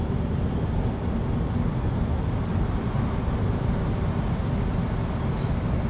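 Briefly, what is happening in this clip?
Steady outdoor city ambience: a low, even rumble of distant road traffic.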